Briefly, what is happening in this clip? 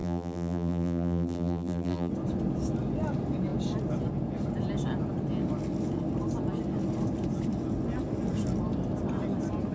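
Steady cabin noise of an Airbus A320 heard from inside the cabin as it taxis onto the runway and holds, engines idling: a constant low hum with a few steady tones and no spool-up.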